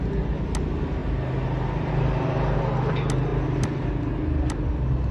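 Steady low background rumble with a hum, and a few sharp computer-mouse clicks as text is selected and reformatted.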